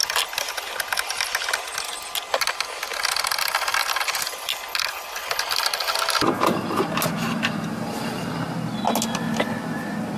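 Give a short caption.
Small irregular clicks and scrapes of a 7mm nut driver working out the screws that hold the plastic bezel around a dashboard touch screen.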